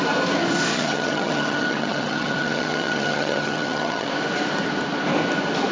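Steady hum and hiss of a large shopping-mall interior, with a thin steady high tone running through it.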